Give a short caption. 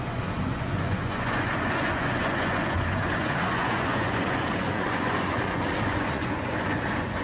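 Heavy hail and rain pelting the ground in a violent thunderstorm, a dense, unbroken din of small impacts with wind rumble underneath.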